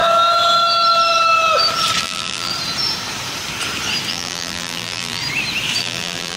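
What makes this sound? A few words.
rooster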